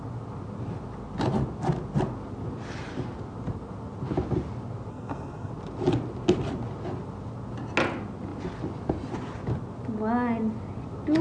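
A cardboard shipping box being slit open with a knife and handled: scattered scrapes, taps and knocks on the cardboard, the sharpest about eight seconds in.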